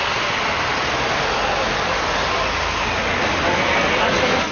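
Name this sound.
crowd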